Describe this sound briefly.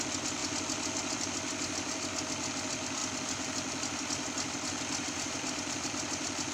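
Sawmill engine running steadily, holding the same pitch and level throughout.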